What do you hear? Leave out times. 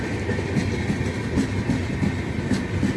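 Indian Railways passenger coaches rolling slowly past close by, wheels clicking rhythmically over rail joints; the sound thins out as the last coach moves away.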